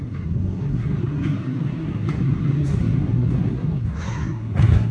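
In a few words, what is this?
exercise bike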